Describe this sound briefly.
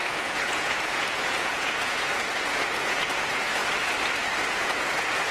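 Concert audience applauding.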